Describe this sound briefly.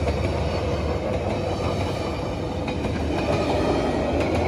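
Vietnamese passenger train passing close by on diesel haulage.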